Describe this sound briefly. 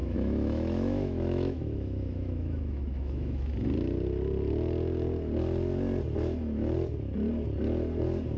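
Can-Am Outlander 800 ATV's V-twin engine being raced, revving up and falling back again and again as the throttle is worked, with scattered knocks and clatter.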